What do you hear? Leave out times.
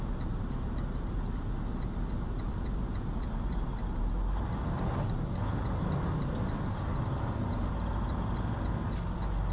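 Semi-truck's diesel engine and road noise heard from inside the cab while driving, a steady low rumble.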